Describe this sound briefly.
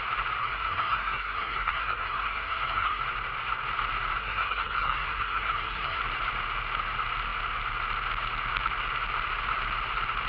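Vintage Talbot car driving steadily at road speed: a constant rush of wind and road noise with a low hum underneath.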